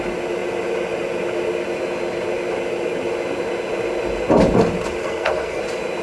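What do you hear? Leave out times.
Turbo Otter's turboprop engine idling with a steady whine, its propeller turning slowly, heard from inside the cockpit.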